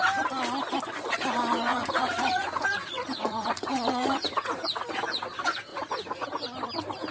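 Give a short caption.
A flock of chickens clucking and squawking as they crowd together feeding.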